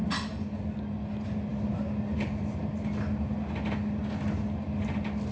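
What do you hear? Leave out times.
Inside a passenger train on the move.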